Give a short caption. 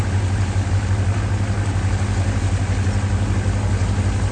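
Fishing boat's diesel engine idling, a steady, even low drone.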